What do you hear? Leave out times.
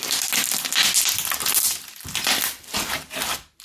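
Hands kneading and squeezing a crunchy slime mixed with small beads, giving irregular bursts of crackling and crunching with short pauses between squeezes.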